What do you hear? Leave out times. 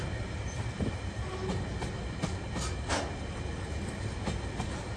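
Freight train of loaded container wagons rolling past: a steady rumble of steel wheels on rail, with clickety-clack and a few sharp knocks.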